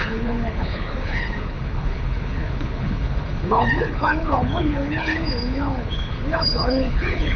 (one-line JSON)
{"title": "SiPing Park, Taipei City - in the Park", "date": "2014-04-04 16:21:00", "description": "Kids play area, Voice chat between elderly, Holiday in the Park, Sitting in the park, Traffic Sound, Birds sound\nPlease turn up the volume a little. Binaural recordings, Sony PCM D100+ Soundman OKM II", "latitude": "25.05", "longitude": "121.53", "altitude": "15", "timezone": "Asia/Taipei"}